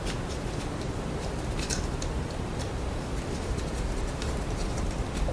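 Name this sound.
screwdriver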